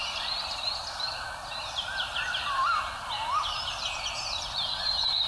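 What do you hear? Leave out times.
A chorus of many songbirds chirping and singing.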